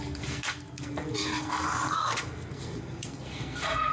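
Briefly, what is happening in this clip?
A metal spoon scrapes and clinks against a metal frying pan while stirring sliced mushrooms into a thick ground-pork tomato sauce, in a run of irregular knocks and scrapes.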